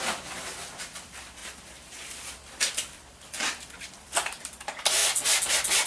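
A thin plastic fodder tray of sprouted barley being handled, with scattered rustles and then, about five seconds in, a fast run of rubbing, scraping strokes that is the loudest part.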